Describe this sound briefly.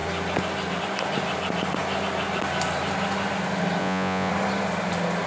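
A wooden front door being unlocked and opened: a run of sharp clicks and knocks from its lock and handle.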